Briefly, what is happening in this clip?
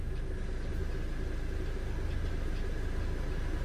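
Motor vehicle on the move: a steady low rumble of engine and road noise.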